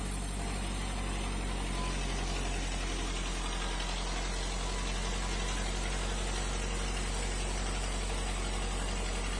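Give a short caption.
An engine idling steadily with a low hum.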